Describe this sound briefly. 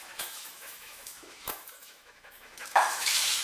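Sounds of a leashed dog moving about on a tile floor.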